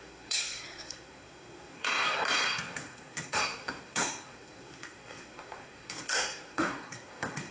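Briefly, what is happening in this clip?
Metal utensil clinking and scraping against a ceramic bowl as mashed banana is scraped in and stirred into beaten egg for banana pancake batter.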